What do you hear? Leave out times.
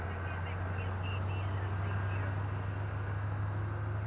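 Car engine heard from inside the cabin on an autocross course.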